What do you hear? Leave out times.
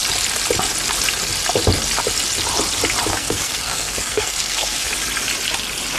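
Apple fritters frying in shallow oil in a skillet.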